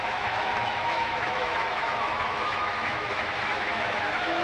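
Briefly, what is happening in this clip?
Gymnasium crowd cheering and shouting at a basketball game.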